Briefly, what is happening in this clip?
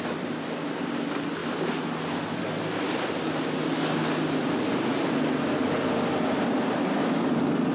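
Motorboat engine running, a steady low hum, over churning and splashing water from the boat's wake.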